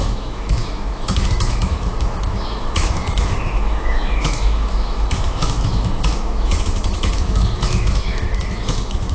Kreuzbergstraße, Berlin, germany - in the kitchen
open window and activities in the kitchen. a day before taking train with antoine (his voice is also in this recording) and others to istanbul. in the mood of preparing...
2 x dpa 6060 mics
Deutschland